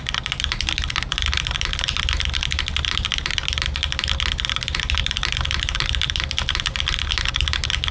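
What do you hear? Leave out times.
Custom mechanical keyboard with Cherry MX Black linear switches on a full aluminium plate, GMK keycaps and no foam, being typed on. A few short bursts of keystrokes with pauses between them.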